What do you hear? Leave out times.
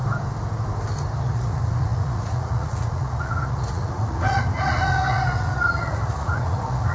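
Young turkeys giving short, high chirps while they peck at grass.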